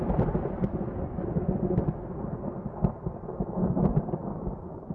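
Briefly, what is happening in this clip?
A thunderclap that starts loud and rolls on as a long rumble, its sharper upper sound slowly dying away while the low rumble carries on.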